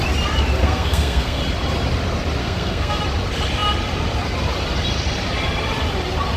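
Airport apron noise: a steady low rumble of distant jet engines and ground vehicles, with faint snatches of distant voices.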